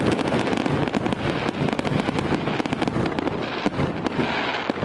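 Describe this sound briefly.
Fireworks and firecrackers crackling in a dense, unbroken string of pops.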